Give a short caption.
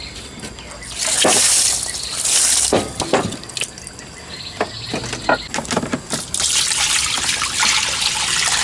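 Water trickling and pouring steadily over leafy greens in a plastic colander.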